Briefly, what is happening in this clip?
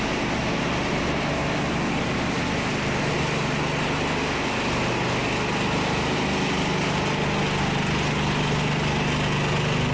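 Corn tortilla chip production line running: machinery noise with a steady deep hum.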